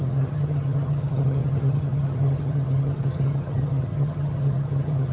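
Steady low rumble of a V/Line diesel passenger train heard from inside the carriage as it runs along the track.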